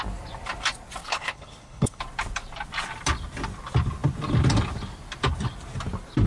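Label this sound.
plastic parts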